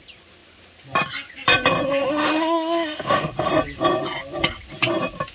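Metal spoons clinking and scraping against porcelain plates as plov rice is dished out and eaten: a string of sharp clinks and scrapes.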